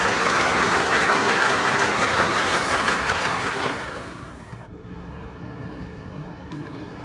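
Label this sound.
applause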